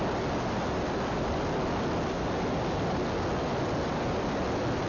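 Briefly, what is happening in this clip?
Electric E-flite Sukhoi RC plane in flight, heard from on board: a steady rush of wind over the airframe mixed with its electric motor and propeller running, with a faint steady tone underneath.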